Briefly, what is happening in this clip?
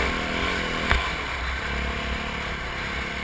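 Yamaha WR450F dirt bike's single-cylinder four-stroke engine under way, heard from a helmet camera, its revs rising and falling over and over with the throttle and gear changes.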